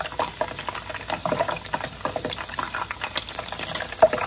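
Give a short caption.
Cream cheese rangoons deep-frying in a pan of hot oil: steady bubbling and sizzling, thick with small crackles and pops.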